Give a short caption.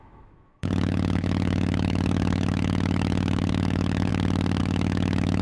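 Harley-Davidson Forty-Eight V-twin on Vance & Hines exhausts, idling with an uneven low rumble and a rapid flutter.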